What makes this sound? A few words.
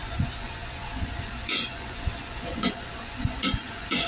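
screwdriver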